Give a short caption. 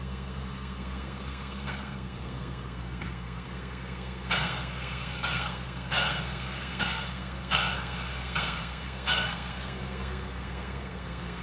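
Front-end-loader farm tractor's diesel engine running steadily with a low hum.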